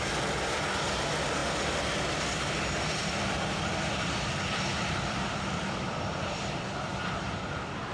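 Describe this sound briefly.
Jet airliner engines passing close, loud and steady.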